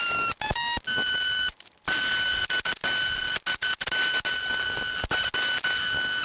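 Cordless rotary hammer with a chisel bit chipping concrete and blockwork at the base of a door opening: a steady high-pitched motor whine, cut by short pauses on the trigger and one longer stop about two seconds in.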